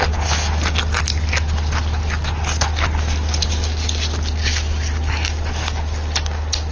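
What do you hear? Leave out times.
Close-miked chewing and biting of nem chua, the Vietnamese fermented pork roll.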